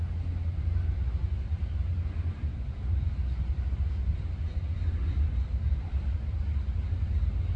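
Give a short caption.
Freight train's hopper cars rolling past: a steady low rumble of steel wheels on rail.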